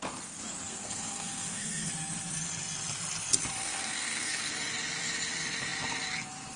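Small electric motor and gearing of a Faller Car System model truck whirring steadily, with one sharp click about three seconds in. The whirr drops off suddenly about six seconds in.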